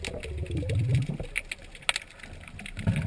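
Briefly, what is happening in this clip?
Underwater sound picked up by a submerged camera in the sea among rocks.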